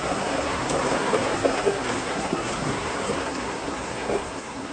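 Shallow river running over stones and small rapids: a steady rush of flowing water, easing off slightly near the end.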